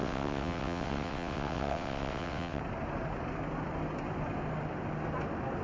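Steady city street noise, mostly road traffic.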